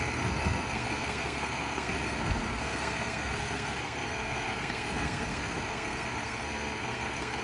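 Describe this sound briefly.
Mack LEU garbage truck with a Labrie Helping Hand side-loader body running, its engine and hydraulics giving a steady whine.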